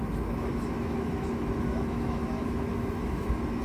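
Cabin noise of a Boeing 737 MAX 8-200 taxiing, its CFM LEAP-1B engines at low taxi thrust: a steady hum over a low rumble.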